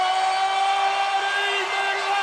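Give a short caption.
A man's voice amplified through a concert PA, holding one long sung note that slowly rises in pitch.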